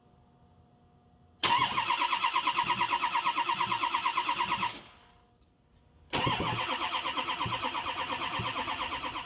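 Ford 6.0L Powerstroke V8 turbodiesel being cranked over by its starter, in two separate starts of about three seconds each with an even, rapid pulsing. The second begins about a second and a half after the first dies away.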